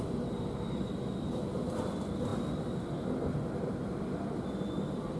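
Passenger train rolling into a station, heard from on board: a steady low rumble of the running train, with a faint high squeal coming and going.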